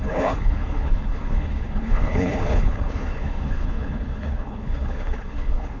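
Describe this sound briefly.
Dirt bike engine revving up and falling back again and again as it is ridden along a rough trail, with a heavy low rumble of wind on the microphone.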